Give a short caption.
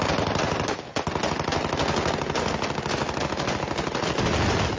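Sustained celebratory automatic gunfire with live rounds: long, rapid bursts from assault rifles and a belt-fed machine gun, shots packed close together.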